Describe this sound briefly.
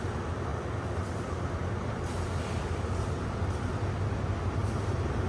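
Diesel locomotive idling at the platform, a steady low engine drone.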